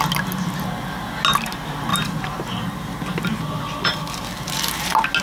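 Wooden spoon clinking and tapping against a glass mug while liquid seasonings are spooned in and stirred into a sauce. There is a sharp tap about a second in and a quick run of clinks near the end.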